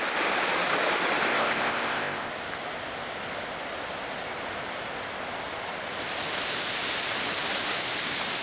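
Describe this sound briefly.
Steady rush of water from a small mountain waterfall and rocky stream.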